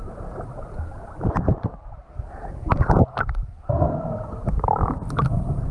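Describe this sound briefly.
Muffled lake water sloshing and gurgling around a waterproof action camera as it dips between the surface and underwater, with a few sharp splashes.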